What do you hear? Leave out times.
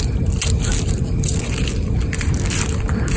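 Crackling and crinkling of a primary lithium AA cell's rolled electrode sheets (lithium foil, iron disulfide cathode and separator) as gloved hands unroll them.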